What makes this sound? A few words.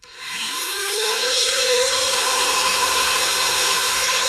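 drill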